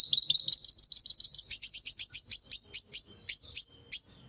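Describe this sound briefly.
Kolibri wulung sunbird singing.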